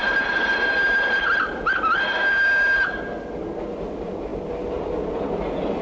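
Steam tram locomotive's whistle blowing a long, steady high note, broken briefly near two seconds in and cutting off about three seconds in, then a short rising toot near the end, over the running noise of the tram.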